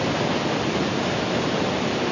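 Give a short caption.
Iguazu Falls close up: a steady, dense rush of heavy falling water and spray.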